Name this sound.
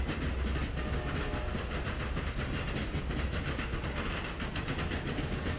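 passenger train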